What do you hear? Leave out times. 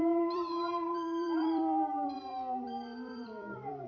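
Dogs howling: a German shepherd howling along with a husky howling on a television.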